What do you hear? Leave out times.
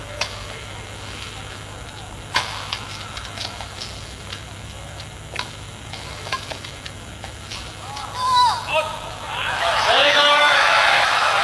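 Badminton rally in an arena.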